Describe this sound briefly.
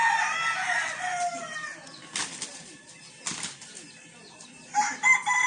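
Roosters crowing in three bouts.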